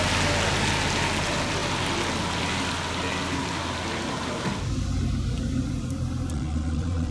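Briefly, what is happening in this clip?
Bus engine running with a steady low hum, the sound changing abruptly a few times.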